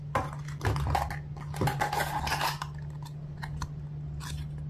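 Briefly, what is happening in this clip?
Crinkling and crackling of a plastic candy wrapper as a Minions candy cone is torn open and its small wrapped sweets are handled, in quick sharp crackles with denser rustling stretches.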